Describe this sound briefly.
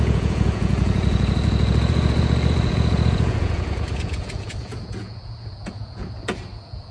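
Riding lawnmower's engine running steadily under load.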